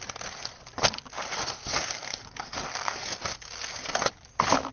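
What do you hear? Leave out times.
Leather campus boot stepping on and crushing fast food garbage: clear plastic lids, takeout containers and paper wrappers crackling and crunching underfoot, with many sharp cracks of breaking plastic.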